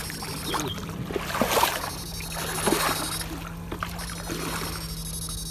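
Electrofishing rig running with its poles in the water: a steady low hum, with a high thin electrical whine that cuts in and out several times, and light splashing and bubbling around the electrodes.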